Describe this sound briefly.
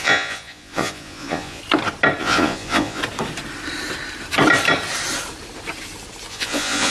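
A loose engine mount being twisted and worked up through a tight gap among engine parts by hand: irregular knocks and clunks with rubbing scrapes of metal and rubber against the surrounding parts.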